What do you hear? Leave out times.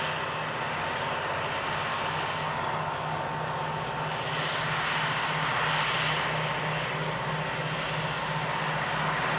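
Diesel-electric locomotives hauling a steel freight train, their engines droning steadily with a low pulsing beat and growing louder as the train approaches.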